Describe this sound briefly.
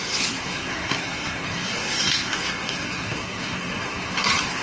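Sheet of paper crackling and rustling in short bits as it is handled and folded by hand.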